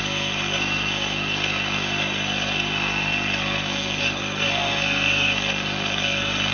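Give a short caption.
Philips BF401A valve radio's loudspeaker giving shortwave static and hiss while tuned to a station that comes in very faintly, over a steady low mains hum.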